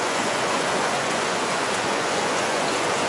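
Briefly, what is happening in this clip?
Creek water flowing in a steady rush.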